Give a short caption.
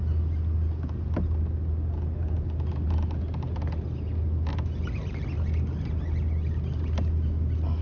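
A steady low rumble.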